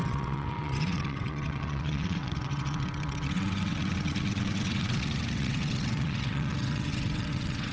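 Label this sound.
model airplane engine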